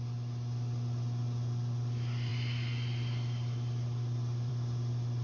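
A steady low hum with fainter overtones above it, unchanging throughout, with a soft hiss swelling briefly a little over one and a half seconds in.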